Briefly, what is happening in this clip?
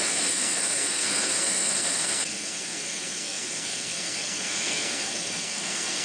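Lancashire & Yorkshire Railway Class 27 0-6-0 steam locomotive No. 52322 working, with steady steam hissing.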